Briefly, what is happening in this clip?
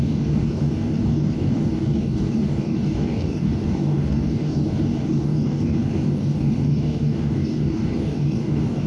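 Jet airliner cabin noise from a window seat over the wing, most likely a Boeing 737: a steady low rumble while taxiing.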